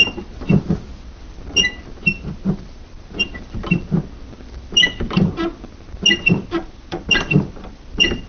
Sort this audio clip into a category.
Sound effects > Objects / House appliances